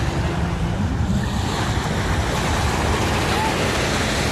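Sea surf washing onto the beach, with wind rumbling on the microphone; the surf swells a little about three and a half seconds in.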